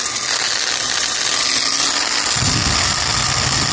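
An old electric drill, about 1950, maker unknown, running with no load: a steady high-pitched motor and gear noise. About two and a half seconds in, the sound grows fuller and deeper as the drill runs faster.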